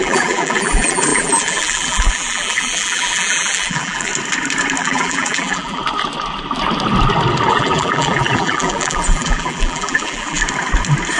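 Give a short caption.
Scuba diver breathing through a regulator underwater.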